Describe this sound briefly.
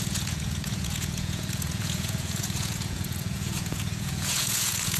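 Dry bamboo leaf litter crackling and rustling in four short bursts as a dead squirrel is shifted about on it by hand.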